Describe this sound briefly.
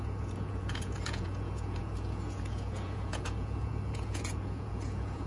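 Paper and thin card rustling and crinkling in short, irregular bursts as an iPhone's documentation pouch is opened and its card pulled out, over a steady low hum.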